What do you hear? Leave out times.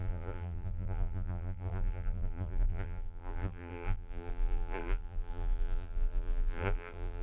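Water rushing and splashing against a camera mounted on a water ski as the skier is towed across the water, a heavy, steady low rumble.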